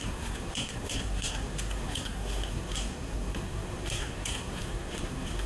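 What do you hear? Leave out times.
Hair-cutting scissors snipping in a quick, irregular run of small sharp snips, some in close pairs, trimming the last bits of hair.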